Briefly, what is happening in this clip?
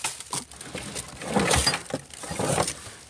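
Plastic bags and plastic packaging crinkling and rustling as rubbish is rummaged through by hand.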